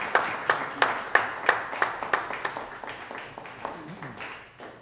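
A small group of people clapping, the claps thinning out and stopping just before the end.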